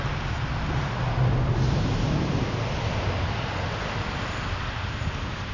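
Steady low rumble of wind buffeting the microphone of a camera on a moving bicycle.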